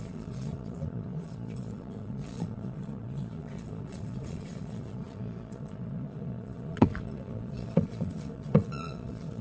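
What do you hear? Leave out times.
Scattered sharp clicks and knocks from flowers and stems being handled.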